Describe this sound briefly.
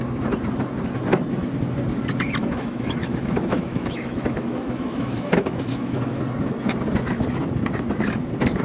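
Hydraulic excavator running: a steady engine drone with frequent knocks and clanks and a few short squeaks.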